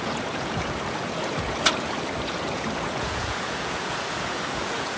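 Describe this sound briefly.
Shallow mountain stream running over rocks: a steady rushing babble.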